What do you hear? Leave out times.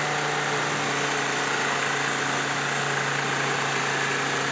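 Land Rover Discovery TD5 five-cylinder turbo-diesel engine running hard under load in deep snow, wheels spinning.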